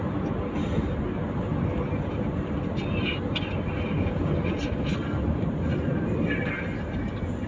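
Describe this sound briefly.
Steady road and engine rumble heard inside the cabin of a moving Suzuki car.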